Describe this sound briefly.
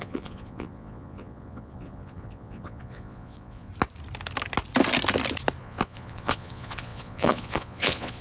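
A small hammer knocks lumps of dry white Turkestan clay, cracking and crumbling them. Faint light taps come first.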